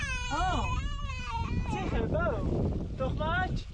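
A toddler crying, a series of wailing cries that rise and fall in pitch.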